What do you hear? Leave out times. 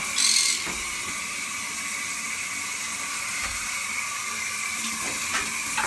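Shower spray running steadily: a continuous hiss with a steady high whine in it. About four short, high-pitched sounds stand out above it at intervals.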